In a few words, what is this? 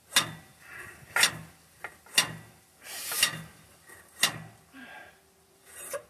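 metal bar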